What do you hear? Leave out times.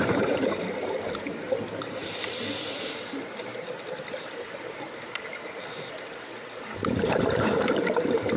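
Scuba breathing through a demand regulator underwater.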